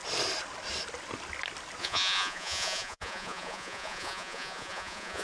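A stream running steadily in the background. During the first three seconds there are several short clicks and hissing rustles as boiled mussel shells are handled in their broth and eaten.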